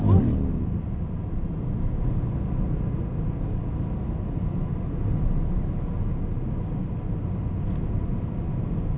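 Steady low rumble of engine and tyre noise inside a moving car's cabin.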